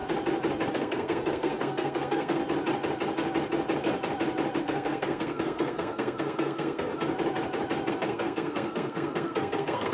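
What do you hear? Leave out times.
CNY E900 computerised embroidery machine stitching a design: a fast, even rattle of needle strokes, with a faint whine that rises and falls now and then as the hoop moves.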